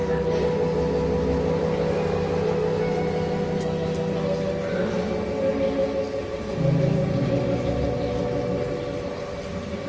Saint-Paul-Trois-Châteaux, France - Neighbour with two chords
Neighbour playing organ, trucks, children, birds.
Sony MS microphone. DAT recorder.